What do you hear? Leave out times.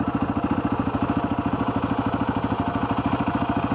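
Motorcycle engine idling steadily.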